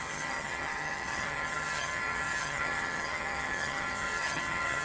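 Cordless electric pet clipper fitted with a 13 mm comb, running with a faint steady buzz as it trims the fur on a small dog's ear from base to tip.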